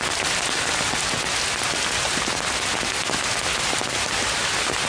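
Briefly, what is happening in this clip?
Steady rain falling on forest foliage, with many distinct drops pattering throughout. A few brief chirps rise and fall over it now and then.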